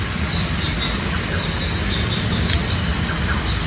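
Outdoor dusk ambience: a steady low rumble, with faint, scattered insect chirps above it and one brief click.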